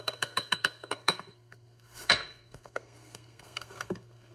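A jar of coarse ground black pepper shaken into a ceramic ramekin: a quick rattling run of taps, about eight a second, for over a second. A single louder clink of glass about two seconds in, then a few light knocks.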